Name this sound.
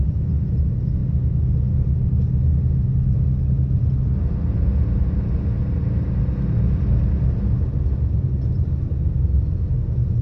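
bus engine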